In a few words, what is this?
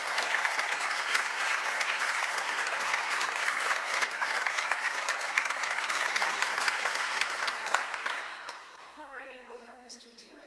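applause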